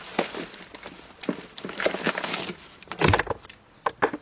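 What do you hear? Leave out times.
Rummaging through a hard cooler box: plastic bags rustling and contents clunking.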